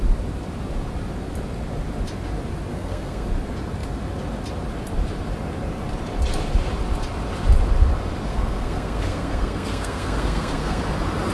Hartley Avenue, Highfield, Southampton, UK - 031 Behind the Hartley Library
31 January 2017, 22:15